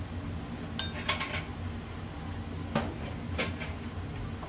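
Metal kitchenware and dishes clinking and knocking: a cluster of sharp clinks about a second in and two more around three seconds in, over a steady low hum of the restaurant kitchen.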